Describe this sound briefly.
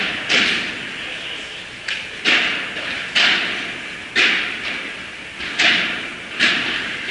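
Padel rally: the ball is struck by padel rackets and bounces on the court, about a dozen sharp, irregularly spaced pops, each with a short echo in a large hall.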